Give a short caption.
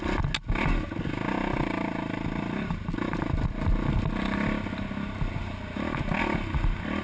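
Dirt bike engine running with revs rising and falling over a rough trail, with frequent clattering knocks from the bike over bumps.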